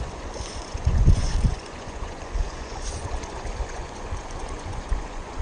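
River water flowing and lapping over shallow stones, with wind buffeting the microphone in gusts, strongest about a second in.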